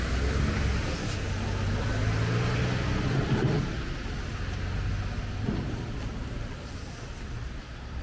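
Road traffic on a city street: the low rumble of passing cars, slowly fading, with a short sharper noise about halfway through.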